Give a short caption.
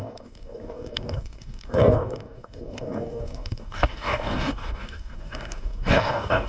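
Underwater noise of a diver swimming, heard through a camera underwater.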